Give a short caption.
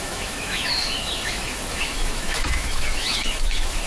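Several birds calling in short, scattered calls throughout.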